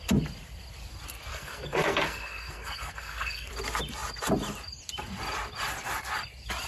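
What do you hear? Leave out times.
Shoes shuffling and knocking on the steel floor plate and foot pedals of a 1988 Bobcat 543 skid steer.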